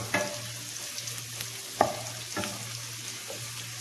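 Boneless marinated chicken pieces sizzling in hot oil in a non-stick wok, with a wooden spatula scraping and knocking against the pan a few times, loudest about two seconds in. A steady low hum runs underneath.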